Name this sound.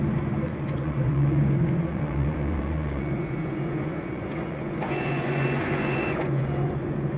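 ATM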